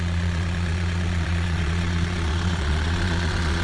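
Forklift engine running steadily at idle, close by.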